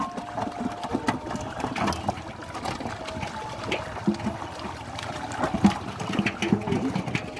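A crowded mass of Thai pangasius (striped catfish) thrashing in the shallow water of a hauled-in seine net. It makes a continuous wet churning, broken by many quick, irregular splashes and slaps.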